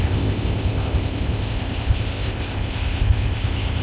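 Steady low rumble with a faint even hiss above it.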